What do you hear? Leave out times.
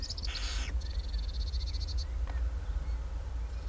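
Newly hatched barn owl chicks giving short, buzzy begging calls.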